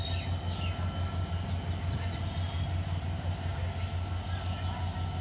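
EMD GT42AC diesel-electric locomotive pulling a passenger train out of a station, heard from a distance as a steady low throbbing engine rumble.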